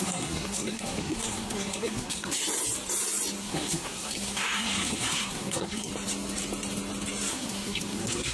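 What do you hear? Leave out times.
Gloved hands pulling apart and picking at a sauce-soaked sheep's head on a plate: sticky, wet handling noises, crinkling plastic gloves and scattered clicks and taps on the plate, with eating sounds. A steady low hum runs underneath.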